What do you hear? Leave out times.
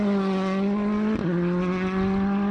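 Rally car engines at full throttle on a gravel stage.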